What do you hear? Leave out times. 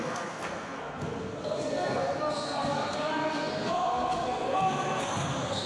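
A basketball being dribbled on a wooden sports-hall floor during play, with trainers squeaking on the court and players' voices calling out.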